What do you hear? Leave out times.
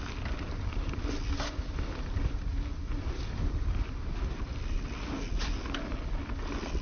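A 2021 Santa Cruz 5010 mountain bike riding a dirt singletrack trail: steady tyre roll and heavy wind rumble on the mounted microphone, with scattered sharp clicks and knocks of bike rattle and trail impacts.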